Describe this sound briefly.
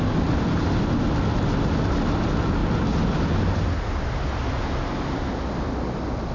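Bass boat running fast on the water.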